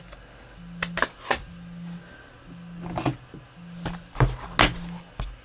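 Scattered clicks and knocks of plastic craft supplies being handled and set down on a table: a stamp ink pad in its plastic case and a clear plastic stamp case. The two sharpest knocks come close together about four and four and a half seconds in.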